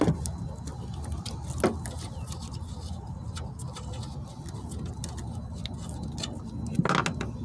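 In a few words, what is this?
ratchet wrench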